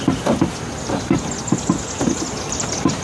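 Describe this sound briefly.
Scattered knocks and taps of gear and movement against a small boat's hull.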